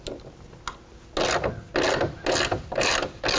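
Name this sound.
ratchet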